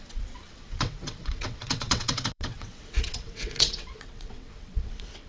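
Two short bursts of rapid light clicks, the first about half a second in and the second about three seconds in, over faint low thumps.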